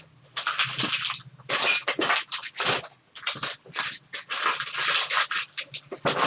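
Paper rustling and crinkling in irregular bursts as a handmade book of painted paper folders is handled.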